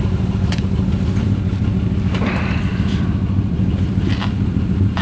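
Jeep Wrangler's engine running steadily at low speed as it creeps forward on gravel, with tyres crunching on the gravel. A brief rising whine comes a little past halfway.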